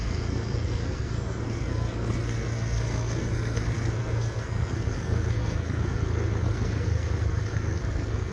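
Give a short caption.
Motorbike on the move: a steady low rumble of wind buffeting the microphone over the running engine and tyre noise.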